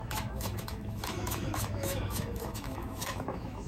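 A deck of round oracle cards being shuffled by hand: many soft, irregular clicks and flicks of card against card.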